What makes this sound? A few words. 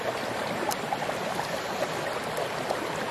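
stream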